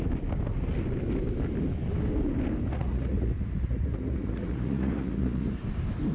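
Wind buffeting the camera microphone while riding a Honda ADV160 scooter at about 80 km/h, with the scooter and road running underneath.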